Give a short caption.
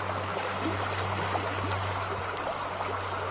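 Steady rushing of a stream, with a low hum underneath.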